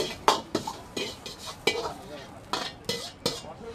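Metal ladle scraping and clanking against a wok as noodles are stir-fried and tossed: about ten sharp, irregular strikes and scrapes, two to three a second, over a light frying sizzle.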